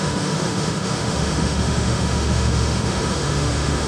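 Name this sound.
solenoid valve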